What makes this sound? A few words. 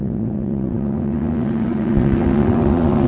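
pickup truck engine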